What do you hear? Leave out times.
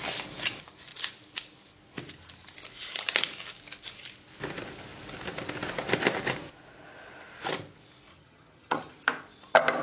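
Cardboard phone box being handled as its seal stickers are scraped and peeled off.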